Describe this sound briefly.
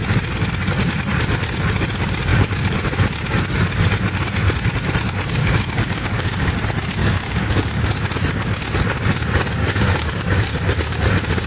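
Rolls-Royce Griffon Mk58 V12 aero engine in a tractor-pulling machine, running steadily at idle.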